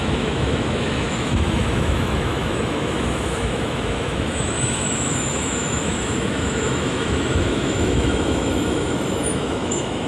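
Tokaido Shinkansen train moving past along the platform: a steady noise of wheels and running gear as the cars go by, with one brief knock about a second in.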